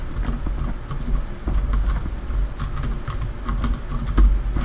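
Typing on a computer keyboard: a faint run of quick, irregular key clicks.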